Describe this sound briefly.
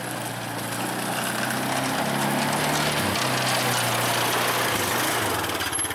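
ATV engine running as it is driven, growing louder as it comes closer.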